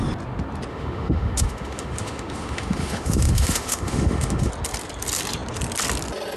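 An irregular run of small sharp clicks and crackles, with a couple of low thumps, the loudest about a second in.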